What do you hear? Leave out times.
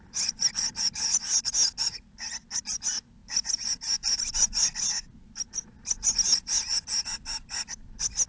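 Blue tit nestlings begging in a nest box: a loud, unbroken chorus of rapid, high-pitched rasping calls.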